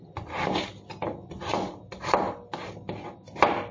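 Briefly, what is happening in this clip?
A kitchen knife chopping a raw carrot into chunks on a cutting board.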